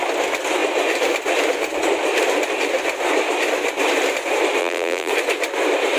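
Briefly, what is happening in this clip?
LHB passenger coaches of an express train rolling past close by.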